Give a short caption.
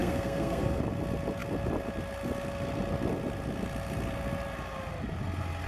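David Brown 990 Selectamatic tractor's four-cylinder diesel engine running steadily as it pulls a Ransomes three-furrow plough.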